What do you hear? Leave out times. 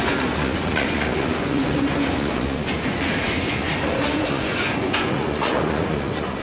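Freight cars of a mixed manifest train rolling past close by: a steady rumble of steel wheels on rail with clickety-clack from the wheel sets. A few sharp clicks stand out at irregular moments.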